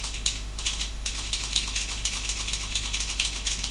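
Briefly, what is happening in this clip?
Computer keyboard typing: a faint run of quick, irregular keystrokes, over a low steady hum.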